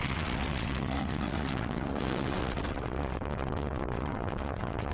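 Modified C7 Corvette Grand Sport's 6.2-litre V8 revving high and loud as the car spins its rear tyres and slides on the wet road, with tyre spray and wind noise on the microphone.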